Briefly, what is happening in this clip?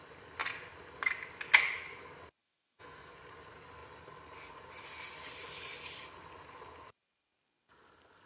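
A pot of rice and vegetables boiling in water, a faint steady bubbling.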